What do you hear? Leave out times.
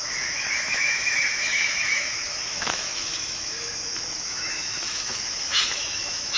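A displaying flock of Wallace's standardwing birds of paradise giving harsh, crow-like calls.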